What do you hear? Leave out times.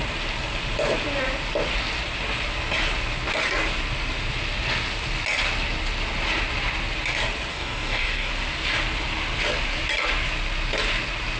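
Pork, carrot, onion and mushrooms sizzling steadily in a metal wok, with irregular sharp clinks and scrapes as a metal spatula stirs and turns them against the pan.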